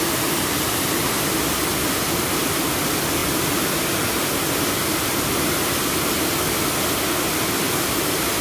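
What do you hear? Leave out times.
Waterfall pouring onto rocks: a steady rushing hiss that does not change or break.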